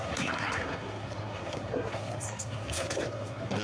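Water splashing and dripping as pieces of cassava and plantain are washed by hand in a metal saucepan, with small scattered splashes and a louder splash near the end as a hand goes into the pot.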